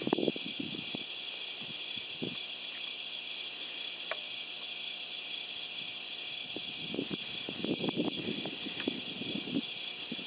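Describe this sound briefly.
Night insect chorus, a steady high-pitched buzz with a faint regular pulse.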